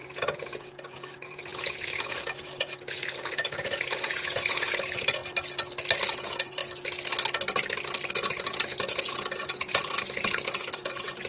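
A pot of soup being stirred and whipped to blend in Keto Chow powder: steady churning and sloshing of liquid with fine clinks, over a faint steady hum.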